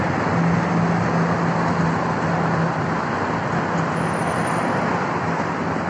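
Steady road and engine noise inside a moving car's cabin, with a low, even hum.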